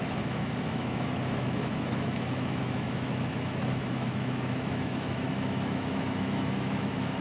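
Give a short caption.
A motor vehicle driving steadily, its engine a constant low drone under an even rushing noise.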